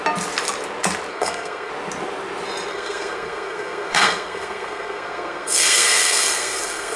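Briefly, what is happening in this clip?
Wooden spoon stirring whole spices (cinnamon sticks, cardamom pods, cloves) around a dry stainless steel skillet.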